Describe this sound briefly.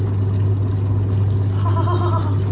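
Chicken curry simmering in a pan on a gas hob at high heat: a steady bubbling hiss over a constant low hum.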